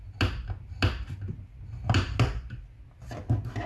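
Scoring stylus and cardstock strip on a Simply Score scoring board: several sharp, irregularly spaced clicks and taps as the strip is scored and handled.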